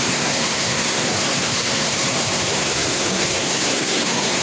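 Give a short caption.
Waterfall pouring onto boulders close by: a loud, steady rush of falling water.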